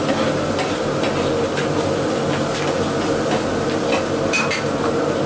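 Guozi bing flatbreads frying in an old, thickly seasoned iron pan: a steady sizzle with frequent light clicks and scrapes against the pan, one sharper click about four and a half seconds in.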